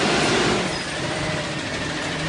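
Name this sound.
garbage truck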